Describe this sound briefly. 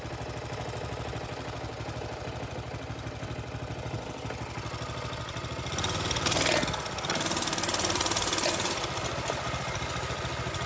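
Mini bike's small engine running steadily.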